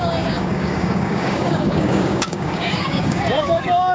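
A softball bat hitting a pitched ball: one sharp crack about two and a half seconds in. Voices call out around it, and wind rumbles on the microphone.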